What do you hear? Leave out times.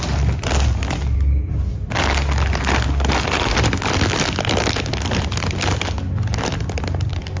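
Foil-lined plastic snack bags of popcorn crinkling and rustling as they are picked up, shuffled and set down by hand. The crackling is continuous and irregular, with a couple of short pauses.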